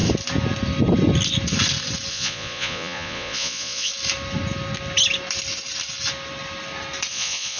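Intermittent light clattering and scraping as a cage roof and its wire frame are handled, in short scratchy bursts, over a faint steady hum.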